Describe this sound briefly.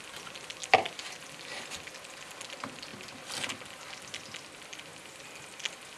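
Steady sizzling hiss from a copper pot of rice on a wood stove, while a metal ladle scrapes and clanks sharply against the pot a handful of times as layers of rice and filling are spooned in.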